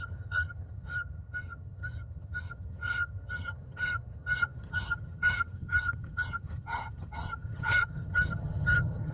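A steady run of short honks, about two a second, each with a slight bend in pitch and varying in strength. The loudest come right at the start and about eight seconds in, over a low background rumble that grows near the end.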